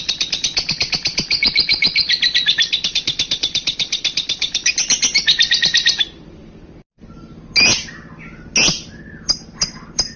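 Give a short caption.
Lovebird's ngekek.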